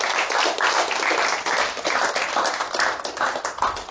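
Small audience applauding, with a few voices mixed in, stopping fairly suddenly near the end.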